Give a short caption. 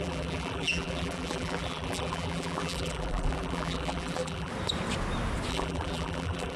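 Tennis rally on a hard court: sharp pops of the racket strings striking the ball and of the ball bouncing, at irregular intervals.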